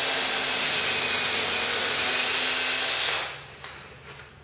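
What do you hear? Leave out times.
Cordless drill running at a steady speed, boring a screw hole through the MDF base of a miter sled.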